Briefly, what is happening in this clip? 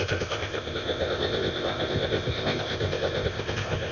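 AM radio static from a GE Superadio tuned to 1700 kHz, a steady rushing, crackling noise with the weak long-distance station barely coming through.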